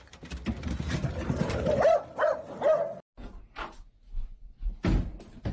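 Several puppies giving short yelps over a rustling noise, followed by a few sharp knocks, the loudest about four and a half seconds in.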